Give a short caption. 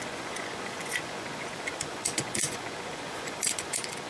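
Brass trick padlock being worked by hand: light metallic clicks of a small key turning in its side keyway and the shackle moving, scattered through the quiet.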